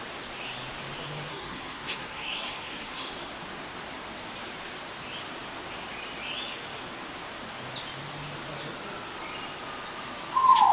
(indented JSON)
{
  "title": "Tropical House Cologne Zoo, Cologne, Germany - Tropical House Cologne Zoo",
  "date": "2022-03-08 12:30:00",
  "description": "Record from inside the tropical house of Cologne Zoo /w Zoom H6 Black",
  "latitude": "50.96",
  "longitude": "6.98",
  "altitude": "46",
  "timezone": "Europe/Berlin"
}